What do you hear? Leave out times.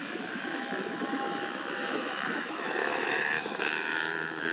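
Motocross dirt bikes' engines running and revving, with people's voices mixed in.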